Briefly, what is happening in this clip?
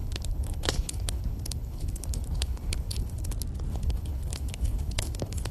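Crackling fire: many irregular sharp pops and crackles over a steady low rumble.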